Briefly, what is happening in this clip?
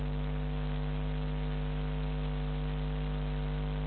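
Steady electrical mains hum with several overtones over a faint hiss, unchanging throughout.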